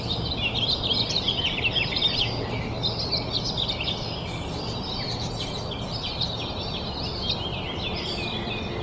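Many small birds chirping and singing at once over a steady outdoor background hiss, fading in at the start.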